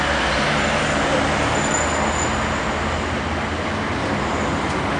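Steady road traffic noise from the street below, a continuous low rumble with hiss over it.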